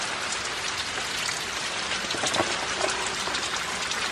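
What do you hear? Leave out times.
Steady rain falling, with many small drops ticking on surfaces.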